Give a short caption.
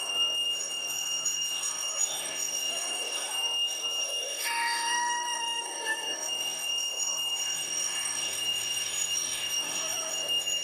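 Temple bells ringing.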